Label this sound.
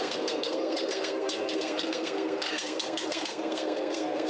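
hammer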